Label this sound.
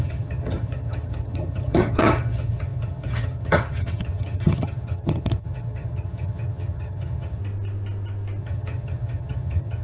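tongs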